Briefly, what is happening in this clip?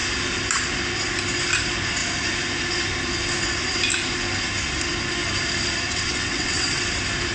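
A few light metallic clicks as a hex key is turned in a screw on an electric scooter's deck.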